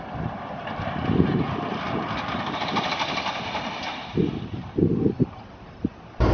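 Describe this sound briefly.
Arrow Dynamics steel looping coaster train running on its track.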